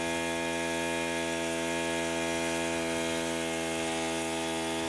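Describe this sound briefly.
A small engine running steadily at one constant pitch.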